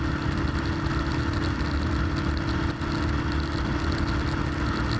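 Suzuki GS500's air-cooled parallel-twin engine running at a steady cruising speed, over a restless rumble of wind and road noise.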